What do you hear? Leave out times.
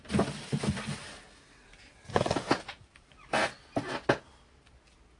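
Cardboard trading-card mini boxes being handled and set down on a tabletop.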